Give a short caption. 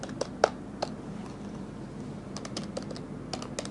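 Keys clicking on a handheld calculator as figures are punched in, in irregular runs.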